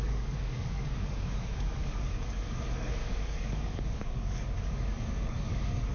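Steady low rumble of a car driving in city traffic: engine and road noise heard from inside the vehicle, with the surrounding traffic.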